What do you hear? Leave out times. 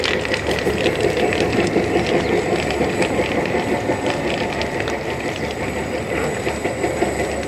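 Dry bushes burning in a bush fire: a steady rush of flames with many sharp crackles and pops throughout.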